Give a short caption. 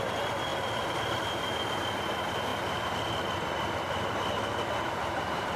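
Tatra 813 8x8 truck working hard up a steep slope: a loud, steady engine and drivetrain with high whines that rise and fall with the revs.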